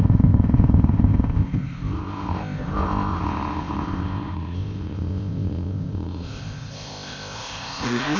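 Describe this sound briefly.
Dirt bike engines revving up and down.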